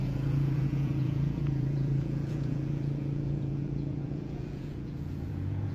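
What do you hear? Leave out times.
Yamaha Alfa's two-stroke single-cylinder engine idling steadily through an aftermarket F1ZR exhaust.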